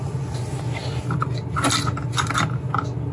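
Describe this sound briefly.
Hard 3D-printed plastic parts being handled and fitted onto a mini lathe's metal guard: a few scattered light clicks and knocks.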